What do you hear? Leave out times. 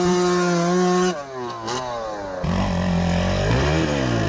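Dirt bike engine revving: its pitch swings up and down.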